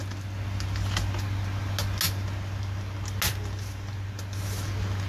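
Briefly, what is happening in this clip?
Plastic retaining clips of a Dell Latitude E7440 laptop keyboard clicking as the keyboard's edge is pressed and worked by hand.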